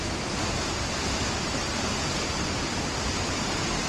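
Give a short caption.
Waterfall in spate after heavy rainfall: a loud, steady rush of falling water.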